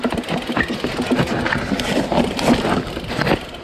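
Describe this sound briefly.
Mountain bike riding fast down a dirt forest trail: tyres rolling over soil and roots, with frequent knocks and rattles from the bike over bumps.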